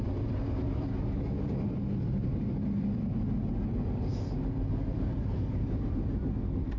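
Steady rumble of a passenger train running, heard from inside the coach corridor, with a brief hiss about halfway through.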